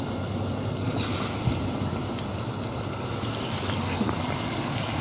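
Potato slices frying in hot oil in a cast-iron pot: a steady sizzle with a few sharp pops.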